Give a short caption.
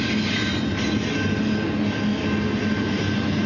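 Double-stack intermodal well cars rolling past on the rail, a steady loud rumble of wheels on track.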